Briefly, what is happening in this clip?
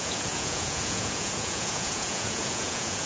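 Steady rain falling.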